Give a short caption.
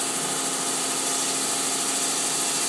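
Boring mill finishing a 130 mm bore, its spindle turning a Sandvik damped boring bar with a TCMT cermet insert at about 800 RPM: a steady machine hum with several steady whining tones.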